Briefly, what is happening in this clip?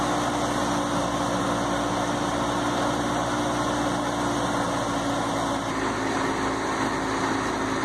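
Belarus 510 tractor running a wheat thresher, a steady unbroken machine drone with a held hum.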